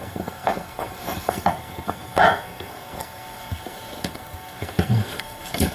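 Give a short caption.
Irregular sharp clicks and taps of small repair tools and iPhone parts being handled and fitted together on a work surface.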